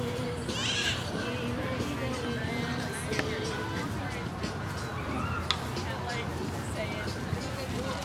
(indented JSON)
{
  "title": "3350 Victoria Drive, Trout Lake Parking Lot, Closing the Farmers Market",
  "date": "2009-05-06 14:06:00",
  "description": "Farmers Market, Shops, Ice cream truck, people, walking",
  "latitude": "49.26",
  "longitude": "-123.07",
  "altitude": "36",
  "timezone": "America/Vancouver"
}